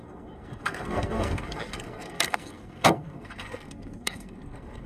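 Road collision just ahead of a moving car, picked up from inside it: steady road noise, a rising rumble about a second in, then several sharp bangs and knocks, the loudest about three seconds in.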